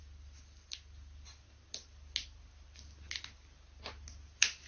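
Scattered small clicks and light rustles of hands handling a diamond painting canvas and its paper release sheet, with a sharper click about four and a half seconds in, over a low steady hum.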